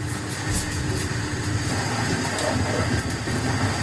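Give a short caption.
Steady drone of a commercial kitchen's extraction fan over a charcoal roasting pit.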